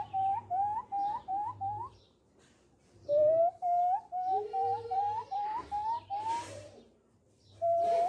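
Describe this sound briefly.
Hand-held jacu (guan) bird call blown to imitate the guan's 'piado', the whistle one jacu uses to call another.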